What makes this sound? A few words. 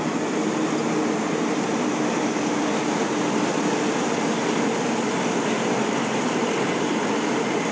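dump truck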